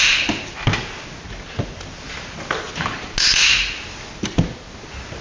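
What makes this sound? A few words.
clicker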